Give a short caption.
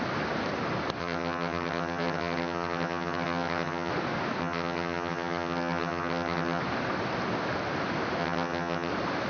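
Steady, even rushing noise of water, with no change in level.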